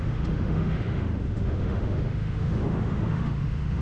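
Riding on a scooter at low speed: a steady, loud low rumble of the engine and road, with wind buffeting the microphone.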